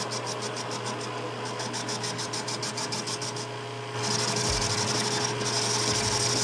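Metal lathe running with a thick steel tube spinning in its chuck: a steady motor hum with a fixed tone over it and a fast regular ticking. About three and a half seconds in, a louder hiss joins as the tool starts cutting the end of the tube.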